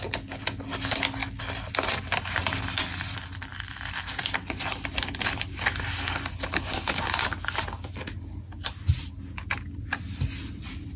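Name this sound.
sticker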